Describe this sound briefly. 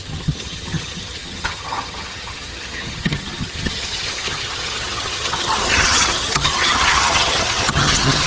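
Pieces of lamb sizzling as they fry in a pan.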